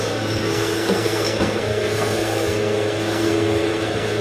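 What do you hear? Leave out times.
Radio-controlled model Volvo excavator at work, its motors whining in several stacked tones that shift in pitch as it digs and swings, over a steady low hum.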